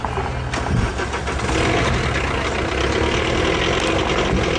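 A car engine starting up and running steadily, getting louder about two seconds in.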